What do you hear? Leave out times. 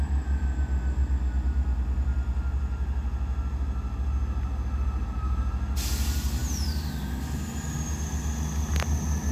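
British Rail Class 158/159 diesel multiple units running slowly through a station: the deep, steady throb of their underfloor diesel engines.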